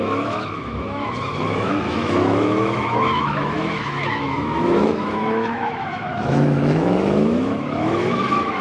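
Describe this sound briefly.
Pickup truck engine revving hard again and again, each rev rising in pitch, while its tyres squeal steadily in a burnout, spinning through clouds of tyre smoke.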